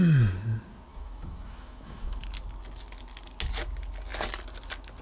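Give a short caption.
Foil trading-card packs being torn open and their wrappers crinkled by hand, in scattered tears and rustles.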